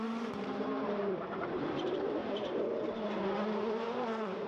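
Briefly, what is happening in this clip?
Hyundai i20 WRC rally car's turbocharged 1.6-litre four-cylinder engine at full attack, its revs climbing and dropping again and again as it accelerates, shifts and brakes through tight corners.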